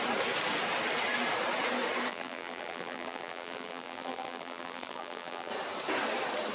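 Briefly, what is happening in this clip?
Steady forest ambience: a continuous high-pitched hiss.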